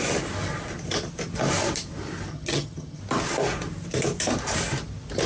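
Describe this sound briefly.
Plastic toys and packaging being handled: irregular light clicks and knocks, about ten of them.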